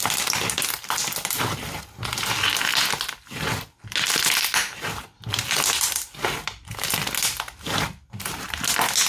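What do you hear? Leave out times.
Crunchy slime being kneaded and squeezed by hand, crackling densely.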